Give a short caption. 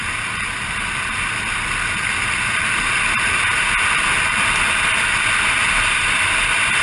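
Motor scooter pulling away and picking up speed.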